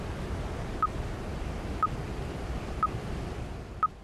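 Workout countdown timer beeping five times, one short beep a second, marking the last seconds of a rest break. Under the beeps runs a steady rushing noise that fades away near the end.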